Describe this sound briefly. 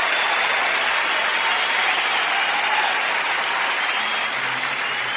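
Steady hiss of moving water around a kayak on a river, with a few faint bird chirps over it.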